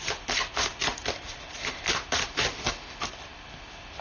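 Tarot cards being shuffled by hand: a quick run of card-on-card strokes, about four or five a second, that stops a little before the end.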